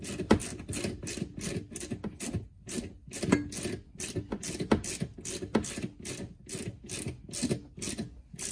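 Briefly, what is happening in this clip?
Socket ratchet clicking as it is swung back and forth to snug the solenoid's mounting bolts.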